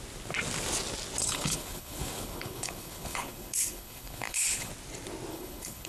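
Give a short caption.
Metal hand tools clicking, clinking and scraping on a positive displacement pump: an Allen wrench working the seal-collar set screws and a ratchet on a rotor bolt turning the pump shaft. The clinks come in scattered ones and twos.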